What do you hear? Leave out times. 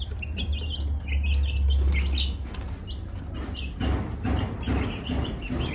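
A brood of young chicks peeping continuously, many short high cheeps overlapping with hardly a break. A low rumble and some scratchy rustling sit underneath.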